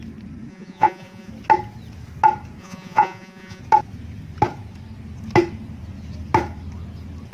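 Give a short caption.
A wooden post being driven into the ground by pounding its top with a length of bamboo or wood.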